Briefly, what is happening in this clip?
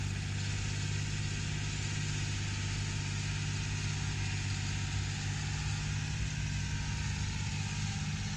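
Farm tractor diesel engines running steadily.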